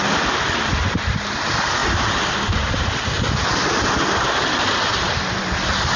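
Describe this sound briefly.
Small waves breaking and washing up onto a sandy shore.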